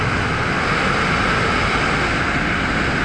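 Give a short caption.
2002 Kawasaki Ultra 130 DI jet ski's two-stroke engine and jet pump running steadily under way, mixed with wind and water rushing past.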